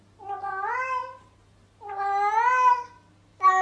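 A domestic cat meowing three times, each meow long and drawn out and about a second apart, with the pitch rising and then falling.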